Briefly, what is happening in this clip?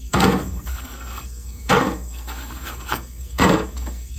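Irregular light knocks and taps, about seven in all, as dry woody desert rose cuttings are picked up and handled on wooden pallet boards.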